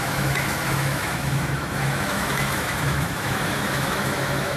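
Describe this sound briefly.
Steady low machinery hum under a continuous workshop din.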